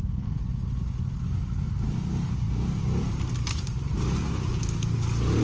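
Off-road quad engine running steadily under way with a low rumble, with a few sharp clicks over it in the second half. Near the end the engine's pitch swells up and back down in a short rev, the loudest moment.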